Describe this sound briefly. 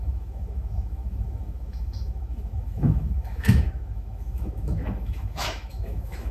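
Handling of a stethoscope and clipboard: a few soft rustles and sharp clicks over a low steady hum.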